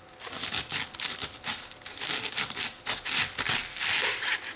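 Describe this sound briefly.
Chef's knife cutting through a head of raw cabbage on a cutting board: crisp crunching cuts and knife taps against the board, in runs of quick strokes.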